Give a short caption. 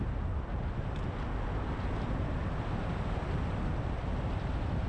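Steady road and wind noise of a car being driven.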